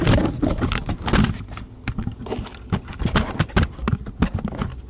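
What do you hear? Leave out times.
Handling noise close to the microphone: a busy run of knocks, clicks, scrapes and rustles as the camera is picked up and repositioned and things in a cardboard pen are shifted.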